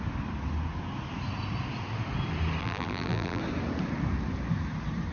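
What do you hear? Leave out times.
Steady outdoor background noise of distant road traffic, with uneven low rumbling from wind on the microphone.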